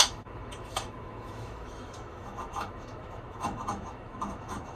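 A thin flathead screwdriver scraping old, burnt gasket remnants off the metal of a Navien NR-180 tankless water heater. There is a sharp click just after the start and a lighter one about a second in, then a run of short scraping strokes in the second half.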